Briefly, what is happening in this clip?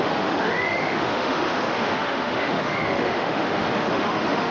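Steady rush of ocean surf breaking and washing around waders.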